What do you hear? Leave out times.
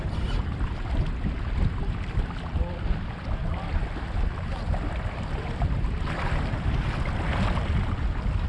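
Wind buffeting the microphone of a camera mounted on a small sailboat under way, over water rushing and slapping along the hull.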